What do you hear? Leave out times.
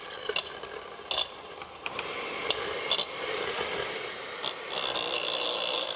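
Electric hand mixer beating quark dough in a stainless steel bowl, the beaters scraping and clicking against the metal.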